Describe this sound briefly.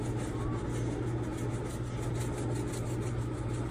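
Steady low background hum with faint hiss and no distinct events.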